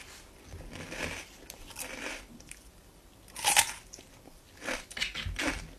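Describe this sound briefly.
Close-up crunchy biting and chewing of a crisp snack stick: several separate bursts of crunching, with quieter chewing between them.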